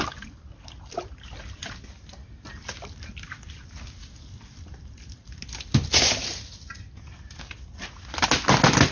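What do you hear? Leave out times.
Scattered crunching and rustling of brush and debris being handled.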